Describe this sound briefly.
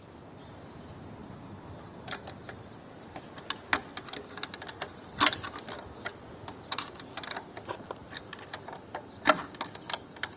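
Irregular sharp metallic clicks and taps of a spanner working the bolt on the air filter mounting bracket of a diesel tiller engine, in scattered clusters.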